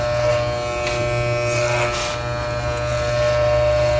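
Electric hair clippers buzzing steadily as they cut a young boy's hair above the ear.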